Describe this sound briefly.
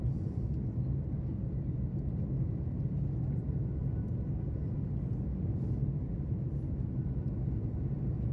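Cabin noise in an Airbus A330-200 moving slowly on the ground: a steady low rumble and hum of the engines at low power, with a faint steady whine above it.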